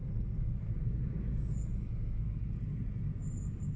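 Steady low rumble of a car driving along a winding road, heard from inside the cabin: engine and road noise.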